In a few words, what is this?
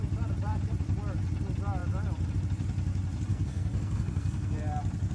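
ATV engine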